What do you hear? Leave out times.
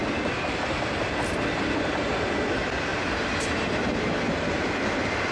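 Freight train cars rolling past on the rails: a steady, loud rumble of wheels with scattered clatter of wheel clicks over rail joints.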